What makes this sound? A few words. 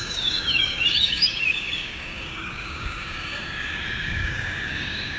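bird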